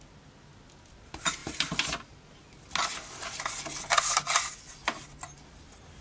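Scrap metal parts clattering and scraping as they are moved about and set down in a metal tub, in two bursts of rattling knocks, with a single click near the end.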